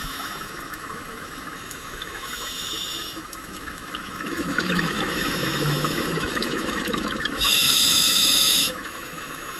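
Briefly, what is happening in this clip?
Scuba diver breathing through a regulator underwater: four breath cycles, each a drawn hiss and a rush of exhaled bubbles, with the sharp high hiss stopping abruptly each time.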